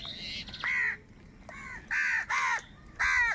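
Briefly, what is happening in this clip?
A flock of house crows cawing.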